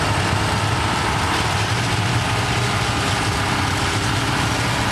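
Cummins diesel engine swapped into a 1985 Chevy pickup, running steadily at low revs as the truck rolls slowly.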